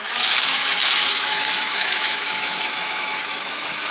This is the sound of a paper shredder dealing with varying amounts of paper until one too many sheets are added.